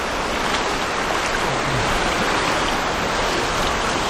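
Small waves of shallow, calm surf washing in and lapping steadily, a continuous rushing hiss.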